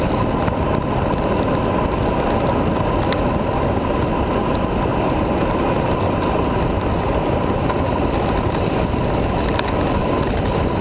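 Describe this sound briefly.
Steady wind rush on the microphone with tyre noise on asphalt, from a carbon high-racer recumbent bicycle descending at speed.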